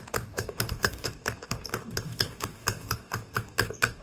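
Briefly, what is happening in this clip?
Fork beating eggs in a ceramic plate.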